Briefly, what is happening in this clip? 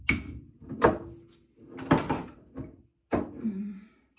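Kitchen handling noises: an irregular string of separate knocks, clinks and thuds as dishes, a jar and cutlery are picked up, set down and moved, a few of them loud and sharp.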